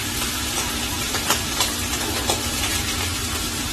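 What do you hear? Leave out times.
Ribeye steak searing in melted butter on a hot Blackstone flat-top griddle, sizzling steadily.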